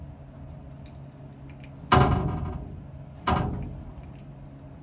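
Two sudden clunks of metal steering-gear parts being knocked or set down, about a second and a half apart, each with a short ringing fade.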